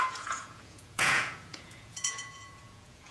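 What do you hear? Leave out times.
Eggs being handled and cracked against a ceramic mixing bowl.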